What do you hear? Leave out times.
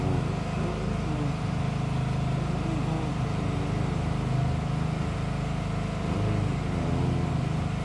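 Steady drone of a running engine, a constant hum that holds the same pitch throughout, with faint wavering sounds above it.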